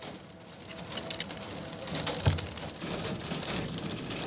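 A cage full of small birds fluttering and scrabbling against wire mesh: a dense patter of wingbeats and claw scratches, with one dull thump about two and a half seconds in.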